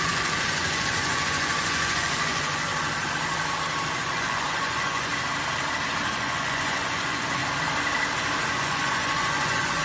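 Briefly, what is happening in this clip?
Vibratory bowl finishing (deburring) machine running: a steady low motor hum under the continuous rattling hiss of abrasive chips churning in the bowl.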